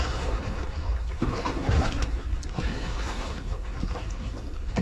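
Sea water washing and trickling against breakwater rocks over a steady low rumble, with a few soft knocks at the start, about two seconds in and near the end.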